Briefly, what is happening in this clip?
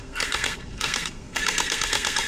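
Battery-powered Glock-style gel blaster firing.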